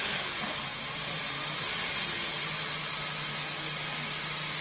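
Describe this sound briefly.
High-pressure water drain jetter running, a steady hum and hiss under a very high motor whine that rises and falls, as its hose is fed into a clogged floor drain.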